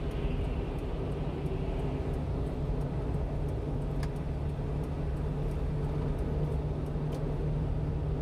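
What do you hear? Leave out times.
Steady drone of a small truck's engine and tyres at highway cruising speed, heard from inside the cab, with a constant low hum throughout.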